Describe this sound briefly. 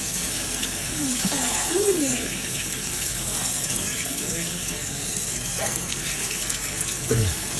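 Kitchen faucet's pull-down spray head running, water spraying steadily onto a wet capuchin monkey and splashing into the sink.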